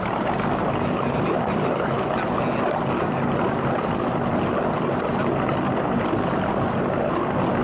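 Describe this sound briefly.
Small motor launch's engine running steadily as the boat cruises on calm water.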